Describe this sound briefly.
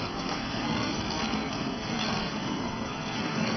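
Steel wire mesh welding machine running: a loud, steady mechanical noise.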